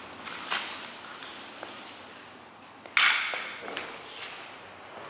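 Hand tools being handled and set down on a hard floor: two sharp clatters, about half a second in and louder about three seconds in, with a few lighter clicks between.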